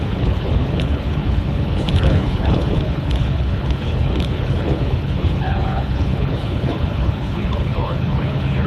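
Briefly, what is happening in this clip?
Cabin sound of a Walt Disney World Mark VI monorail train running along its beam: a steady low rumble and electric motor hum, with scattered clicks and rattles.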